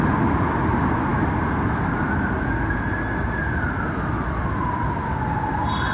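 Emergency vehicle siren wailing, one slow rise and fall in pitch, then switching to a higher steady tone near the end, over the steady rumble of passing road traffic.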